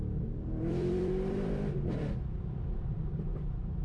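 Holden Commodore's big-cam, forged LS3 V8 heard from inside the cabin, accelerating hard with its note rising for about two seconds, then dropping back to a steady lower drone.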